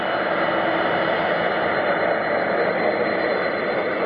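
Jet engines of an Air Canada Boeing 767 taxiing: a steady rushing noise with a thin, high, steady whine over it.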